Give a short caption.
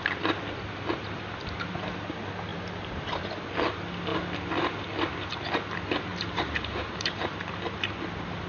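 A person chewing and biting raw shrimp marinated in fish sauce (kung chae nam pla), with many short, irregular wet clicks and smacks, over a low steady hum.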